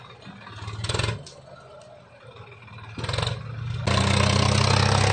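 Swaraj 963 FE 4WD tractor's diesel engine, faint and coming and going at first. From about four seconds in it runs loud and steady.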